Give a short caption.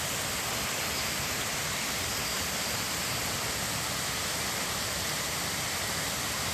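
Forest stream swollen after rain, rushing in white water over a small cascade and fallen logs: a steady, loud rush of water.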